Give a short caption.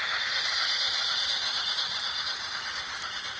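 HO scale model train rolling past on sectional track.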